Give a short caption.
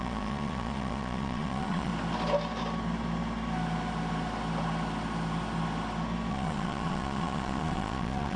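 Kubota B2650 tractor's three-cylinder diesel running steadily as it powers the BH77 backhoe, with a higher whine that drops out and comes back as the boom, bucket and thumb are worked.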